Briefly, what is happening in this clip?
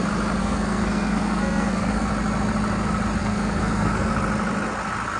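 Diesel engine of a Kirloskar-engined JCB backhoe loader running as the machine drives.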